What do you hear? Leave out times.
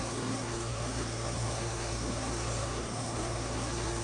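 1949 Rover P3's inlet-over-exhaust petrol engine starting up for the first time in about 28 years.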